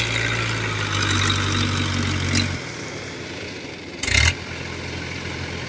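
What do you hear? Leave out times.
Engines of a rice combine harvester and a tracked rice-sack carrier running, heard in several abruptly cut clips.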